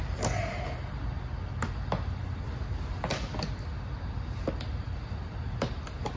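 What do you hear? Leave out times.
Box cutter blade catching and snapping through the hard plastic of a skeleton prop's skull as it is trimmed, giving about a dozen sharp clicks at irregular intervals. A steady low hum runs underneath.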